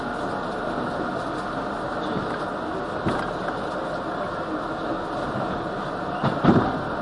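R62A subway car running along the track, heard from inside the car as a steady rumble of wheels on rail. A single sharp knock comes about three seconds in, and a burst of loud knocks about six seconds in.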